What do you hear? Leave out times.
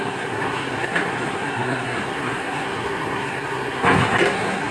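Komatsu PC120-5 hydraulic excavator's diesel engine running steadily under work. Several short knocks are heard over it at irregular intervals as the machine operates.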